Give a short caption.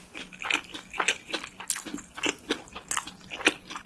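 Close-miked biting and chewing of a fried breaded cheese stick: the crisp coating crunches and crackles in quick, irregular bursts with each chew, along with wet mouth sounds.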